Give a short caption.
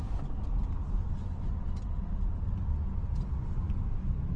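2011 Dodge Ram 1500 pickup running on the move, a steady low engine drone whose pitch rises and falls a couple of times.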